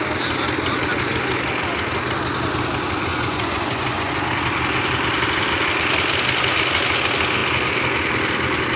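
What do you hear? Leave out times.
Diesel tractor engine running steadily.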